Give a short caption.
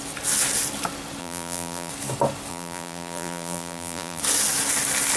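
Clear plastic bags of groundbait rustling and crinkling as they are handled, in two short spells, with a few small clicks and taps.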